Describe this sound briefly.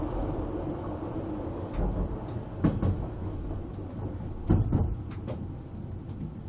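Stadler GTW 2/6 electric railcar running on a metre-gauge line, heard from the driver's cab: a steady rumble of wheels on rail.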